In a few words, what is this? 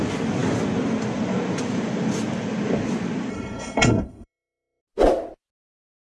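car door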